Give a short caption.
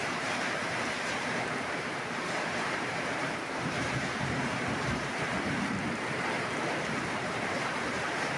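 Heavy rain pouring down steadily, an even dense hiss that holds with no lull.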